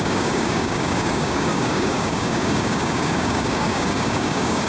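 Iguazú Falls: a steady, loud rush of water pouring down the falls and cascades.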